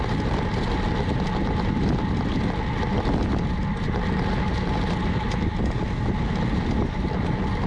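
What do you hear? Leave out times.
Steady wind rumble on the microphone of a moving road bike, with a constant thin whine over it.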